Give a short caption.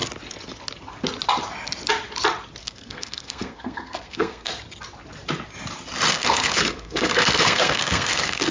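Plastic takeout bag and food wrappers crinkling and tearing as they are handled and pulled open.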